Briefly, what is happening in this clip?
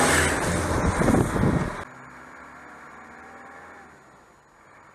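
A Land Rover driving along a gravel road.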